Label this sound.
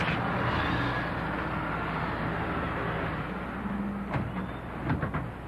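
door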